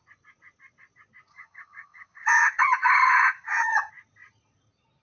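F1 junglefowl-cross rooster crowing once, about two and a half seconds in: a short, clipped crow of about a second and a half, in several broken parts. Faint chirping repeats about five times a second before it.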